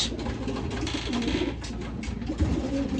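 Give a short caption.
Racing pigeons cooing, several birds overlapping, with a few short clicks among them.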